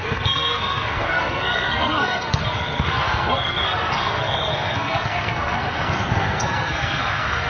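Volleyball court sounds: many voices shouting and calling out during and just after a rally, sneakers squeaking on the court floor, and a few sharp thumps of the ball or of feet landing.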